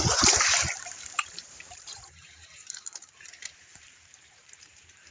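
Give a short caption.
Seawater splashing and trickling around shoreline rocks, in uneven surges.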